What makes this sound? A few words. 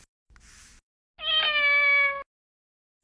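cat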